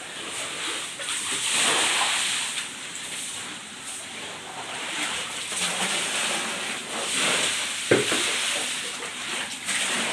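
Hot oil sizzling as tofu fries in a large wok: a steady hiss that swells twice, with a single knock about two-thirds of the way through.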